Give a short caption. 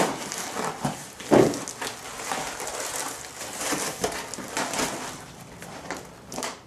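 Plastic film and cardboard packaging being cut and torn open by hand, with a dense crinkling and crackling full of sharp clicks.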